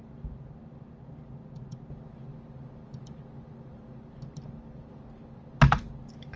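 Computer mouse clicking: a few soft double clicks about a second apart as knife-tool cut points are placed on a 3D mesh, then a much louder sharp double knock about five and a half seconds in.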